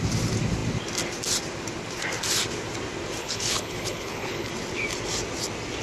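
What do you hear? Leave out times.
Light, scratchy rustles and small scrapes as the papery skin of a red onion is peeled off by hand against a curved iron blade, coming irregularly several times.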